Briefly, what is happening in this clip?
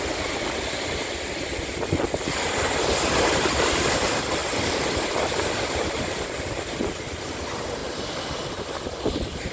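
Rough sea surf breaking and washing in over shoreline boulders, with wind buffeting the microphone.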